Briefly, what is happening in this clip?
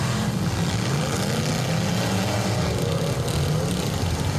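Engines of a field of demolition derby stock cars running together, many revving up and down over one another in a loud, steady din.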